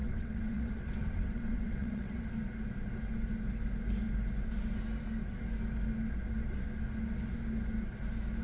from/behind window, Mladinska, Maribor, Slovenia - trumpet, melting snow
trumpet, gas furnace, melting snow, cars
28 February